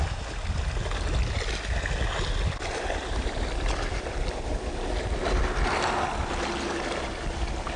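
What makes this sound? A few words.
wind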